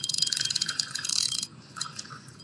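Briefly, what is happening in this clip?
Fishing reel ratcheting in fast runs of clicks while a hooked grass carp is played.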